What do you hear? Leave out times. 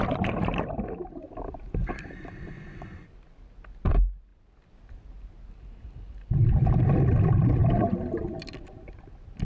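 Scuba diver breathing through a regulator underwater.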